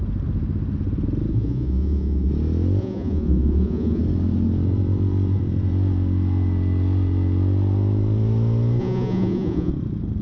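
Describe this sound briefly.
Hawk 250 dirt bike's single-cylinder four-stroke engine riding through the gears, its revs rising and dropping back again and again.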